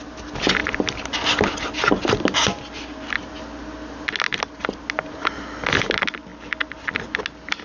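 Handling noise from a cardboard shipping box being moved about close to the microphone: scattered scrapes, taps and rustles in irregular clusters, over a faint steady hum.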